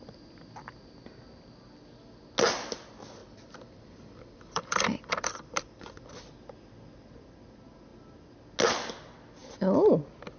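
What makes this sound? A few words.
air rifle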